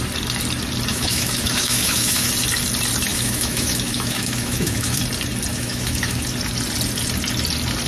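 Chicken wings frying in hot oil in a stainless skillet: a steady sizzle with scattered small crackles, a little brighter for a few seconds from about one and a half seconds in.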